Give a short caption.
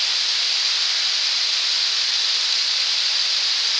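Field ambience through a trail camera's microphone: a steady high-pitched whine with scattered short chirps and calls, like insects and birds.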